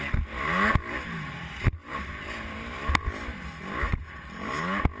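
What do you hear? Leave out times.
Motocross bike engine, heard from the rider's helmet, revving up and falling off over and over as the bike is ridden hard through the gears, with wind noise on the microphone.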